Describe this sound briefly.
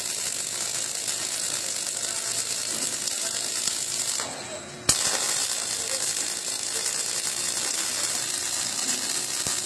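Arc of a robotic welding torch crackling steadily as it welds lettering onto a steel plate.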